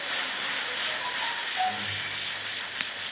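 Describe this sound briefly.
Steady hiss of breath blown hard through a short plastic tube.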